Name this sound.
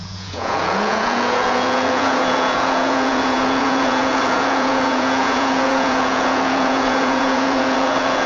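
vacuum cleaner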